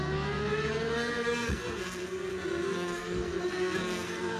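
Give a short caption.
Racing motorcycles passing one after another at speed, engines accelerating.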